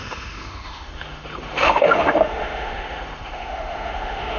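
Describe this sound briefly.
Water sloshing and splashing in an ice-fishing hole as a hand lowers a yellow perch back in, with short splashes coming in several clusters.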